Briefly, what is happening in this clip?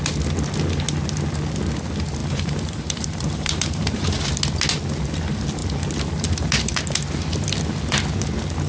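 Wood fire of glowing embers crackling.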